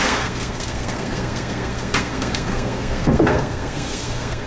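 Sashimi knife slicing fish on a cutting board, its blade clicking and tapping against the board, with a quick run of light ticks in the middle and a couple of swishes, over a steady low hum.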